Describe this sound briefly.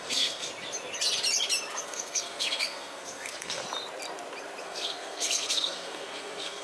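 Small birds chirping in short, scattered bursts.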